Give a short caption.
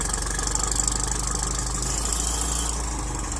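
Diesel engine of a Waryński K-406 wheeled excavator running steadily under a low, constant hum. Its tone shifts a few times while the boom holds a suspended concrete ring.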